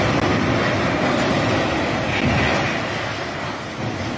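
Loud continuous rumbling roar with no clear rhythm or pitch.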